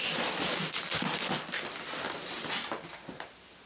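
Cardboard boxes being handled: a rustling, crinkling sound with a few light knocks, dying down after about three seconds.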